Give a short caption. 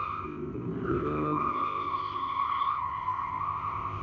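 A car sliding around a parking lot.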